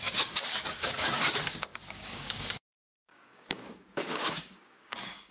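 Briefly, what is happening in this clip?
Close-up food-preparation handling sounds: scrapes, taps and clicks over a low steady hum.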